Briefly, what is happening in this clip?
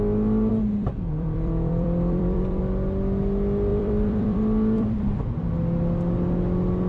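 Stage 2+ tuned R56 Mini John Cooper Works, its N14 1.6-litre turbocharged four-cylinder heard from inside the cabin. It drones low at light throttle.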